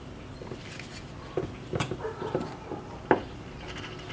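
A handful of small, sharp metal clicks and taps from a brake master cylinder clamped in a vise being handled and worked on as a stuck piston is coaxed out of its bore. The loudest click comes about two seconds in.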